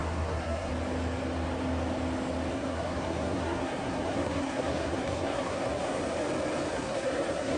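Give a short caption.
Heavy diesel trucks passing close on a winding road, engines running under load with steady tyre and road noise, including a red Isuzu Giga FVM 240 cargo truck working through a sharp bend.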